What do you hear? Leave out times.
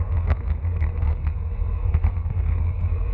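Wind buffeting the microphone of an action camera carried by a road cyclist riding in a racing pack at about 28 mph: a loud, steady low rumble with scattered sharp clicks and knocks from the bike and road.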